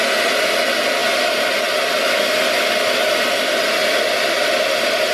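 Handheld blow dryer running steadily, a constant rush of air as hair is dried over a round brush.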